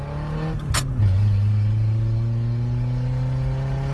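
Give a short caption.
Pickup truck engine accelerating hard on its stock exhaust, before the chrome tip is fitted, heard from inside the cab with the window rolled down.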